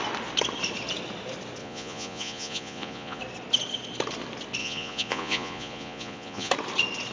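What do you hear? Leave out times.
A faint doubles tennis rally.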